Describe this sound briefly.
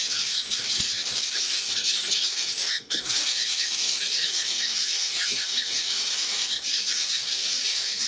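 Dried popcorn kernels rattling loudly in a glass jar shaken by hand.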